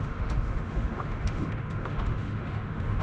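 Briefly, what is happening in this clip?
Open-air sound aboard a small fishing boat on the water: an uneven low rumble like wind on the microphone, over a steady low hum, with scattered light clicks and taps.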